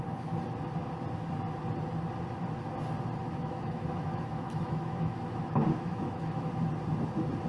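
Room air conditioner running with a steady hum. A single short knock about six seconds in.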